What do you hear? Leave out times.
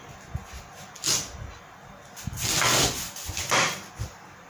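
Rulers and a carpenter's square being handled on a sheet of cardboard: a series of separate clacks and knocks as they are picked up, set down and shifted into place, a few of them drawn out into short scrapes.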